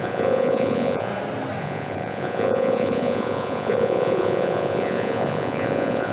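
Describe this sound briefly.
Men's voices talking in an indoor volleyball hall, with a few sharp slaps of a volleyball being hit during a rally.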